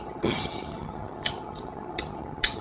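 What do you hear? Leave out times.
Mouth sounds of eating by hand.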